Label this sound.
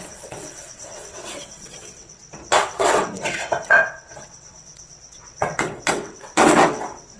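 ladle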